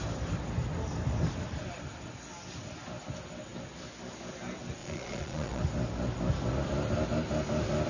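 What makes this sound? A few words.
car engine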